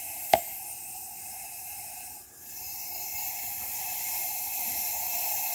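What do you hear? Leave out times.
Pepsi Max Cherry fizzing with a soft, steady hiss.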